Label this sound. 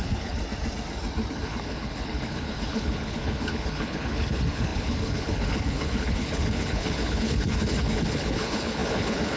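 steam train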